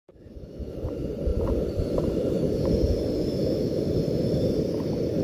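After a brief dropout, a steady low rumble of wind on the microphone, with a few faint light clicks as a Trangia cook pot and lid are handled.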